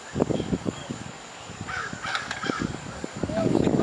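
A harsh bird call about two seconds in, over soft voices.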